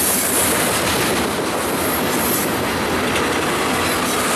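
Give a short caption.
Freight train of steel tank cars rolling past close by.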